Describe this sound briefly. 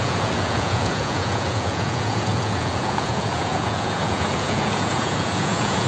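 Several OO gauge model trains running together on the layout's tracks: a steady running noise of small locomotive motors and wheels on rail.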